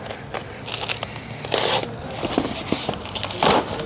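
A large flat cardboard shipping box being opened by hand: cardboard tearing, scraping and rustling in short irregular rasps, with a louder rip about halfway through and a sharp knock near the end.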